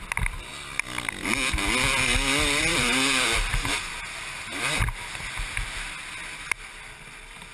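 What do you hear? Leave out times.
1996 Honda CR250's single-cylinder two-stroke engine being ridden hard on a dirt track, revving up and falling back repeatedly.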